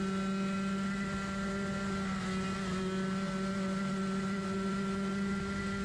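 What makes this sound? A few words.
kart engine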